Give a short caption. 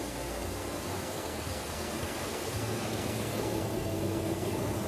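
Ocean surf washing on a sandy beach, a steady rushing noise, with a low droning tone underneath that shifts pitch a couple of times.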